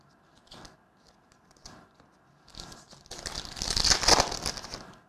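A Panini Select La Liga trading card pack's wrapper being torn open, with a couple of seconds of crinkling tearing noise in the second half, loudest just past the middle. A few faint ticks of cards being handled come before it.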